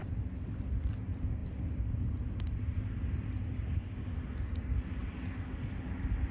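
A steady low rumble with a few faint, sharp crackles from a wood fire burning in a fire pit.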